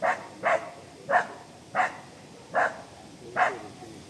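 A dog barking repeatedly: about seven short, sharp barks, a little under a second apart.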